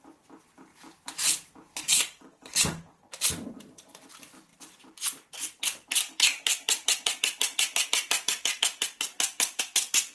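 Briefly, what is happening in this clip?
Sandpaper rubbed hard back and forth over a lacquered wooden fishing lure, testing how well its thick lacquer coat holds up. After some lighter handling clicks.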